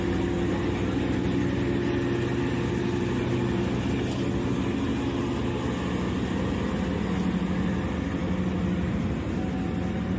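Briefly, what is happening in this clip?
CC 201 diesel-electric locomotive running with the train, a steady engine drone over a noisy rumble.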